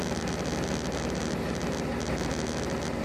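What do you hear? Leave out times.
Diesel semi-truck engines idling with a steady hum.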